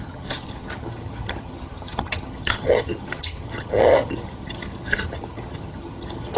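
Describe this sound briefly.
Close-miked eating: biting and chewing a shawarma wrap.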